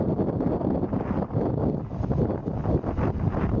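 Strong wind buffeting the microphone, a rumbling rush concentrated in the low end that rises and dips in gusts.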